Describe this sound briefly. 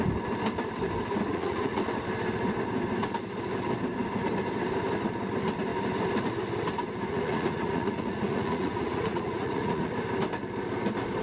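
Railroad motorcar (track speeder) running along the line: a steady engine drone with the wheels clicking over the rail joints at irregular intervals.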